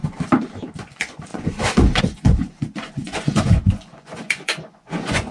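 A Weimaraner moving about on a wooden floor and jumping up onto a sofa: irregular knocks and scuffles, with a loud thump about one and a half seconds in.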